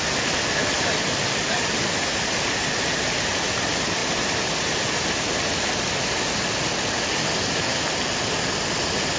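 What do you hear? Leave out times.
Fountain water pouring in a sheet down a long wall and splashing into the pool below: a steady, even rush.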